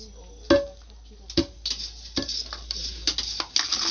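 Long wooden pestle pounding coffee beans in a stone mortar to make coffee powder: dull knocks about every 0.8 seconds, with a gritty rustle between the strokes in the second half.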